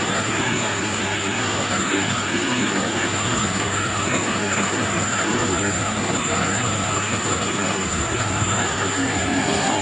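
Steady background noise in a pause between spoken lines: an even hiss with a constant faint high-pitched whine, unchanging throughout.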